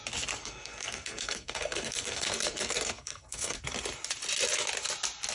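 Clear cellophane packaging crinkling in the hands as a small packet of scrapbook pieces is handled and opened: a fast, uneven crackle of many small clicks, briefly easing about one and a half and three and a half seconds in.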